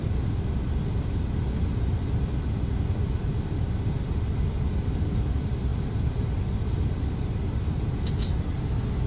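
Steady low rumble inside a car cabin: the engine idling. A brief sharp click about eight seconds in.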